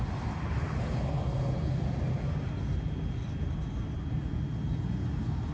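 Steady low rumble of vehicles, with no distinct events.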